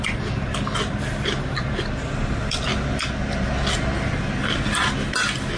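Close-miked eating by hand: soft chewing and mouth clicks, and fingers picking dhido and chicken curry from a steel plate, with scattered short clicks, the sharpest about three seconds in and again about five and a half seconds in, over a steady low hum.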